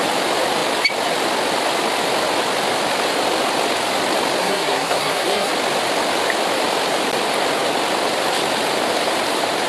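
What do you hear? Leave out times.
Himalayan mountain river flowing, a steady, even rush of water.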